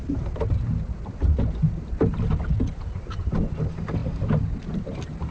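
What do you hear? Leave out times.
Wind rumbling on the microphone and water slapping against a small boat's hull on a choppy sea, with scattered small knocks and clicks throughout.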